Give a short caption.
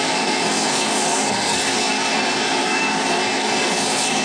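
A pressure washer rated at about 4,200 PSI, with a 0-degree red nozzle, blasting a jet of water into a pumpkin's rind to cut an eye.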